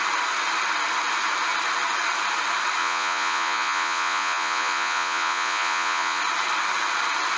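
Portable multiband radio giving a steady hiss of static, with no station tuned in.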